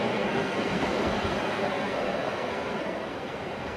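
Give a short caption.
Intercity passenger coaches rolling over the rails as the train pulls out, the steady wheel-and-rail noise fading gradually as the train moves away.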